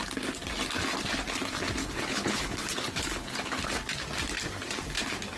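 Blind-bag packets crinkling and rustling as a hand rummages through a bucket full of them, in irregular small crackles.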